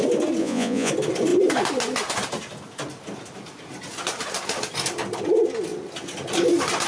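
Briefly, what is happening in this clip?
Dutch Thief Pouter pigeons cooing over and over in low rolling coos, with a few brief sharp rustles between them.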